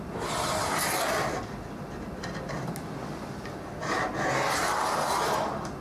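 Pen scratching along a pine board, tracing the outline of a sword blade, in two drawn-out strokes about a second and two seconds long, with a few faint ticks between them.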